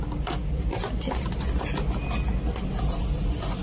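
Cardboard and paper packaging of a smartphone box being handled: a string of light taps and clicks with soft rustling as the insert is lifted out of the box.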